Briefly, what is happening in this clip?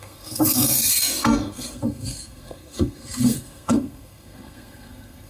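Kitchen utensils handled on a wooden cutting board.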